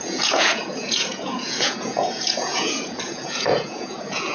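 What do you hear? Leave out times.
Close-miked eating sounds: wet lip smacks, sucking and chewing as saucy pork ribs are eaten by hand. Irregular sharp clicks run throughout, a few of them louder, with the odd light knock on the tray.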